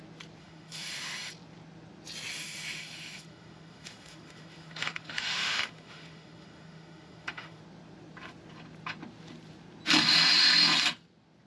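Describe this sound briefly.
Cordless drill boring a hole into the trailer's steel frame in three runs.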